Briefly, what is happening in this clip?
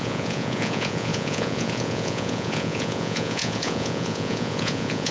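HO scale model freight train running past: a steady electric hum with scattered clicks of wheels over the rail joints.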